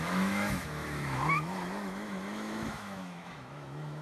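Turbocharged Lada Niva engine, running on LPG, revving hard under acceleration, its pitch climbing and dropping in steps. A short squeal comes about one and a half seconds in.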